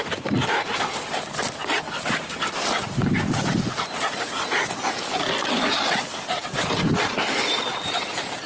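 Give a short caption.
A dog playing with a stick on grass: irregular rustling and scuffling, a few sharp clicks, and dog noises.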